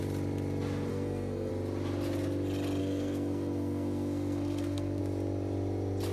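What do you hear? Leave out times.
Automatic powder packing machine running.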